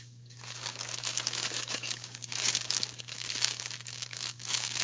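A clear plastic bag crinkling and crackling in irregular bursts as hands handle the plastic model-kit part sealed inside it. It starts about half a second in.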